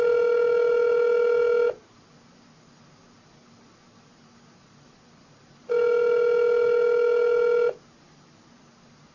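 Ringback tone of an outgoing cell phone call, heard through the calling phone's speaker: two steady rings, each about two seconds long, with a four-second pause between them. The call to the foil-wrapped phone is ringing unanswered.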